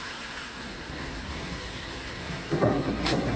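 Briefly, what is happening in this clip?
Thunderstorm: heavy rain mixed with hail falls steadily.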